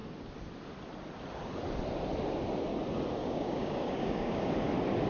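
Ocean surf breaking and washing up the beach, swelling louder about two seconds in.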